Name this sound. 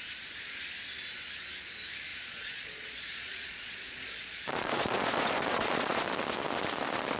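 rain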